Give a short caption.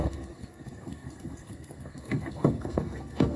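Pot of bong paya curry (trotters and beef shank in masala gravy) bubbling on a high flame, with a few clinks of a metal spoon against the pot.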